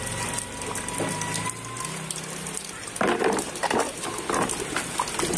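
Rain falling steadily on wet ground, with a quick run of knocks and clatters a little past halfway as rubber animal toys are handled and dropped into a plastic crate.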